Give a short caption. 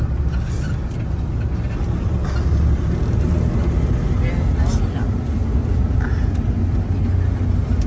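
Steady low road and engine rumble inside the cabin of a moving passenger van.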